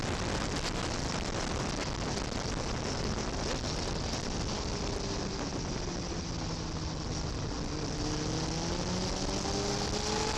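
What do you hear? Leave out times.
Loud, steady wind noise on a microphone carried at road speed.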